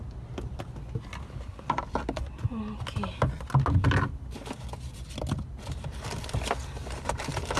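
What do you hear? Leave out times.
Scattered knocks, clicks and rustles of objects being handled inside a car.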